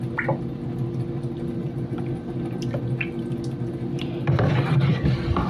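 Thick homemade liquid laundry soap dripping and pouring from a plastic cup back into a tub, with scattered single drips. About four and a half seconds in, the cup dips into the mixture with a brief sloshing splash.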